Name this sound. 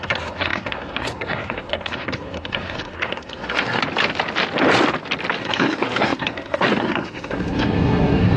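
stones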